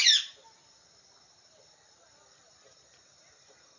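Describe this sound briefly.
Goat kids bleating.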